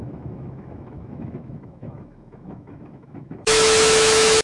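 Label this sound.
truck cab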